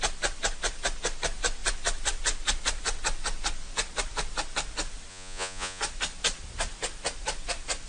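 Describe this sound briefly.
Barbed felting needle stabbed rapidly and repeatedly through loose wool into a dense foam mat.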